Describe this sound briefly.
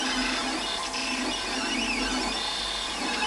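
Secabo C60IV vinyl cutting plotter at work: its motors whine in short rising and falling sweeps that start and stop as the cutting head moves over the sheet.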